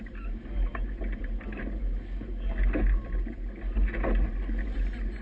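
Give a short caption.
Wind rumbling on the microphone of a camera mounted low on a boat, with choppy river water splashing against the hull.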